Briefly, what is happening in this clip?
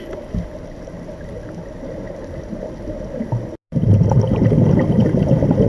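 A scuba diver's regulator underwater.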